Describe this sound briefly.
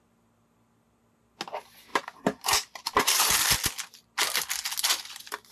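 Unboxing a toy building set by hand: taps and clicks on a small cardboard box.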